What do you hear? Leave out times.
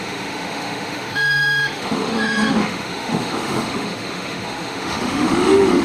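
CAT backhoe loader's diesel engine running, revving up and back down a few times as the boom works.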